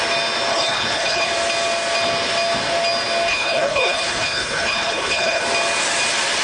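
Steady hiss of steam escaping from a standing K-36 narrow-gauge steam locomotive, No. 487, with a few faint steady tones in the hiss.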